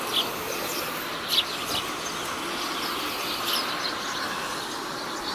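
Eurasian tree sparrows giving short, scattered chirps over the steady hiss of typhoon rain.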